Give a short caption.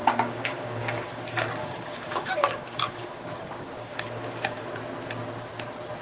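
Irregular small plastic clicks and taps as a cat water fountain's pump and its plastic basin are handled and the pump is fitted into the basin.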